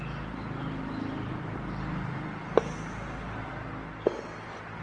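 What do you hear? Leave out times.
Needle and thread passing through fabric stretched drum-tight in a wooden embroidery hoop: three sharp pops as the needle punches through, with a soft rasp of thread being drawn through between them.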